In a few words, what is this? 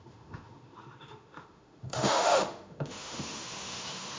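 water tap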